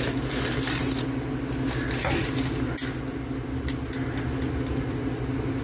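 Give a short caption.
Handling noise from a stainless steel canteen being slid out of its insulated nylon cover and the cover being opened: fabric rustling and scraping with scattered clicks and light knocks.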